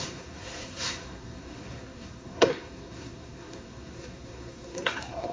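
Whipping cream poured from a plastic measuring jug into a blender jar of frozen strawberries. A single light knock comes about two and a half seconds in, then from about five seconds the pour runs as a faint trickle with a thin, nearly steady tone.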